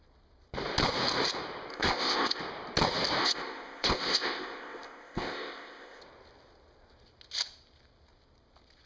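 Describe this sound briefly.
Remington 870 pump-action shotgun firing, each shot ringing out in an echo.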